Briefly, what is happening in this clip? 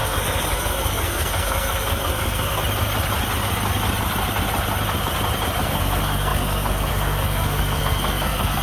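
Single-cylinder diesel engines of công nông farm dump trucks running steadily at close range.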